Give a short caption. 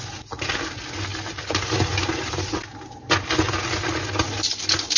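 Hands crushing and crumbling blocks of dyed gym chalk into powder: a dense, continuous run of crunching and crackling.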